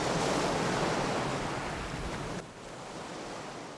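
Ocean surf washing on a beach, a steady rush that drops suddenly about two and a half seconds in and then fades out.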